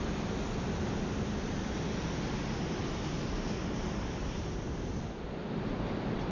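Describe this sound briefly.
Steady city street noise: traffic rumble mixed with wind buffeting the microphone.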